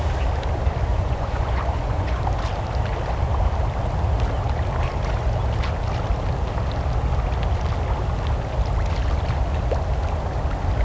西湖水庫, Lieyu Township - Next to the reservoir
Iron-wood, Next to the reservoir, Wind
Zoom H2n MS +XY